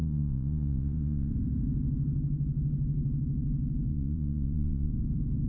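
Honda Civic driving along the road, heard from inside the cabin: a steady low drone of engine and road noise.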